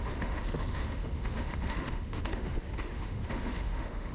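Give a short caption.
Husqvarna Mountain Cross MC4 electric mountain bike ridden at speed on a dirt singletrack: steady rushing wind and tyre noise with a constant stream of clattering knocks and rattles from the bike over the rough trail.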